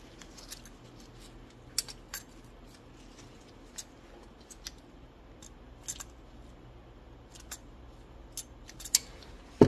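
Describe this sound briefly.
Small metallic clicks and clinks as water-pump pliers grip and turn the choke plate screws on a small-engine carburetor to break them loose.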